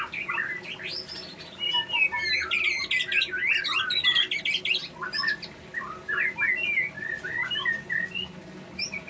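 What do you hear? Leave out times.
Male white-rumped shama singing hard, a long run of rapid, varied whistled and chattering phrases with short breaks between bursts. Such heavy singing is a sign of a male in breeding condition.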